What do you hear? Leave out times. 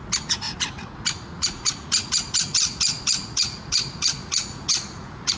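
Great spotted woodpeckers calling.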